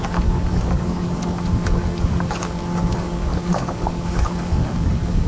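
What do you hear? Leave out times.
Water moving against a small boat's hull at sea, with wind on the microphone, a faint steady low hum, and a few scattered light clicks and knocks.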